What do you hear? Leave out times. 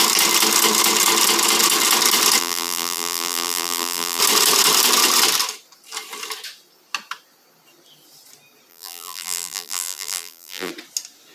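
Singer 15C straight-stitch sewing machine running steadily with rapid needle strokes, stitching through folded nobuck leather.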